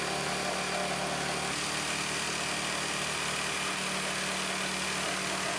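Corded Bosch jigsaw running steadily, its reciprocating blade sawing in a straight line through the board top of a workbench.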